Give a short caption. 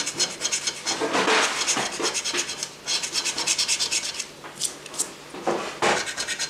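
A coin scratching the coating off a lottery scratch-off ticket: runs of quick back-and-forth scraping strokes, with a few sharper, louder strokes.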